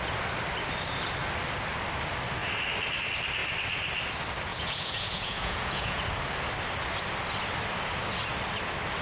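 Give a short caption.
Woodland ambience with a steady low hiss and birds calling.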